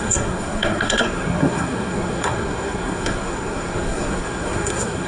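A few sharp metallic clicks and light taps from hand tools and suspension parts being handled and fitted, including a quick run of about four clicks about a second in.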